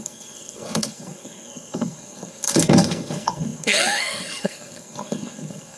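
A few scattered knocks and a loud clatter near the middle, then a brief creaking squeal, over a steady high drone of crickets.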